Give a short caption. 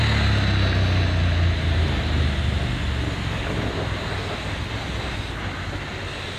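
Honda Integra's parallel-twin engine under full-throttle acceleration from a standstill.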